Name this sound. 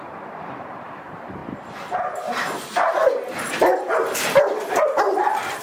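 dog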